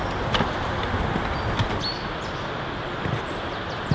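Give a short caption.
Woodland ambience: a steady outdoor hiss with a few faint knocks and rustles and scattered short, high bird chirps.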